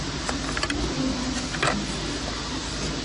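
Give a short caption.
Hard plastic clicking and knocking as the indicator lens is worked loose and slid out of a car wing mirror housing.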